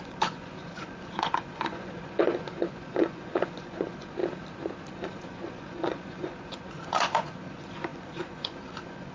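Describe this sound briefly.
A person biting into and chewing pieces of a clay gulak (clay piggy-bank shell), in sharp irregular crunches.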